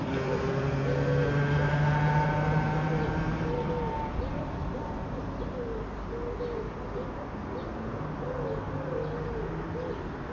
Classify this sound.
Soundscapes > Urban